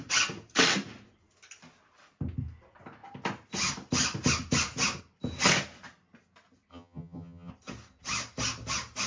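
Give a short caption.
Cordless drill driving screws through a timber batten into the wall, run in quick short bursts of the trigger. There are three runs of bursts.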